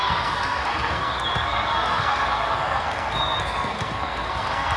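Echoing gym crowd noise and players' voices, with a volleyball being served and then hit back and forth during a rally.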